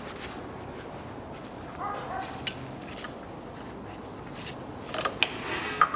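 Pliers and a metal hose clamp clicking and clinking as a rubber hose is fitted back onto a fitting by the external CVT filter. A few sharp clicks about five seconds in, with a couple of short squeaks.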